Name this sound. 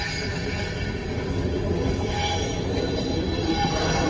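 train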